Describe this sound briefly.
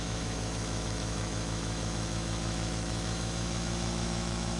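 Paramotor engine and propeller running steadily in flight, the pitch wavering slightly.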